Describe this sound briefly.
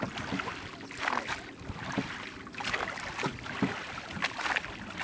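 Wooden oars of a Viking longship replica working in the water: an uneven run of splashes and knocks as the crew rows.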